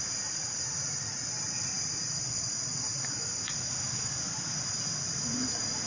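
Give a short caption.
Steady, shrill, high-pitched drone of an insect chorus.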